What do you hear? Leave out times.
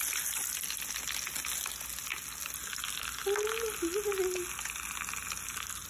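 Bath crackles crackling in a plastic tub of water: a dense, steady crackle of many small, sharp pops.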